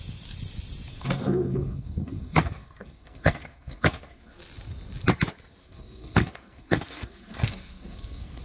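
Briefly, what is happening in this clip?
Pneumatic coil roofing nailer driving nails through asphalt shingles.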